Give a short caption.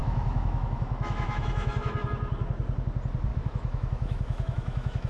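Motorbike engine running on the move.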